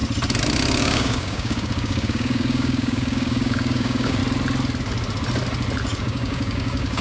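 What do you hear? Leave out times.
ATV engine running steadily while riding, its pitch shifting a little with the throttle. A few short rushes of noise cut across it.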